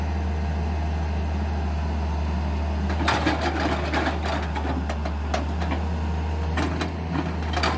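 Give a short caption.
Caterpillar E120 hydraulic excavator's diesel engine running steadily. Later on it is joined by a run of sharp knocks and clatter as the bucket works the soil and rocks.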